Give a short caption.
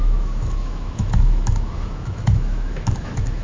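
Typing on a computer keyboard: irregular key clicks, with a low steady hum underneath.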